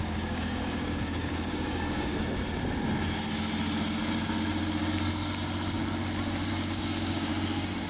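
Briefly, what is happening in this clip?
TransPennine Express diesel multiple unit's underfloor diesel engines running as the train pulls away.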